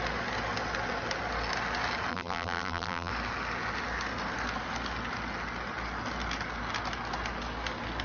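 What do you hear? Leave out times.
Model train running on three-rail O-gauge track: the locomotive's electric motor whirs and the wheels roll along the rails with scattered clicks.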